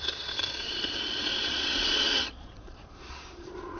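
A long draw on an e-cigarette atomizer: air hissing through the firing coil for about two seconds, slowly growing louder, then cutting off, followed by a fainter breath out.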